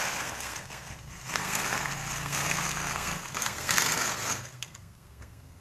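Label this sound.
dry leaves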